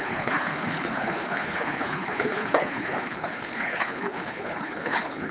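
Rice kernels popping in a wok of hot sand: a dense, steady crackle of small pops with a few sharper cracks, under the hiss of the sand and grains being swept around the pan with a bundle of sticks.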